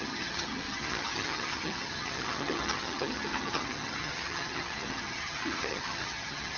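Water running from a garden hose into a plastic tray, a steady splashing hiss.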